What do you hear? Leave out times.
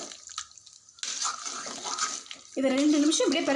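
Chicken and masala sizzling in an aluminium pressure cooker with a steady hiss while a spoon stirs them, with short clicks of the spoon against the pot.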